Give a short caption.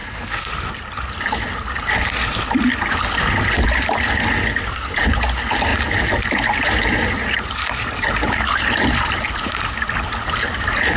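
Gusty wind buffeting the microphone with a heavy rumble, over choppy waves slapping the kayak's hull and repeated splashes of paddle strokes.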